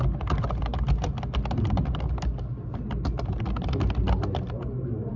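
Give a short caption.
Fast typing on a computer keyboard.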